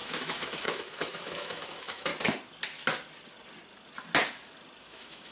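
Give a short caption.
Cardboard box being opened by hand: scattered taps, knocks and scraping on the cardboard.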